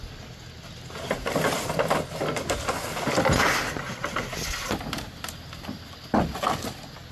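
Dry bamboo poles and sticks rustling and clattering as they are gathered up by hand, with a single sharp knock of wood on wood near the end.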